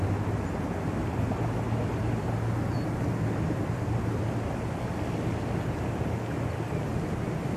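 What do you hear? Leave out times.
Steady low rumble of background noise that holds at an even level, with no distinct events.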